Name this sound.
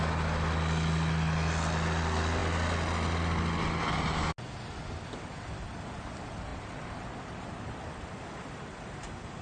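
truck engine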